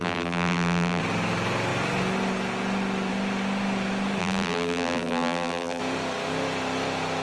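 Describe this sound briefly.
Square-body Chevrolet pickup's engine running hard under full load, pulling a weight-transfer sled.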